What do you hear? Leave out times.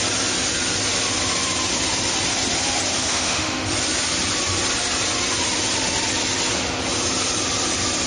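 Through-spindle coolant jetting out of the tool on a Doosan DNM750L vertical machining center.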